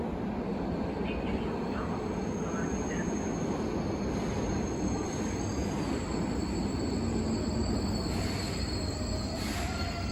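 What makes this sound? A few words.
metro train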